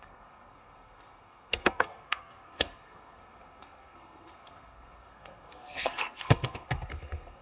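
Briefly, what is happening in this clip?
Clicking of a computer keyboard and mouse.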